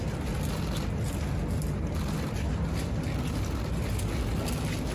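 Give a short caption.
Wind buffeting the microphone, a steady low rumble, over faint outdoor street ambience with a few light clicks.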